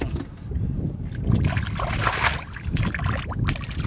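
Hands sloshing and splashing through shallow muddy paddy water in irregular strokes while groping for fish, busiest around the middle.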